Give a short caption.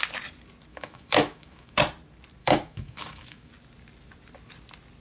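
White slime with foam beads being poked, stretched and folded by hand, giving sharp, irregularly spaced clicks and pops.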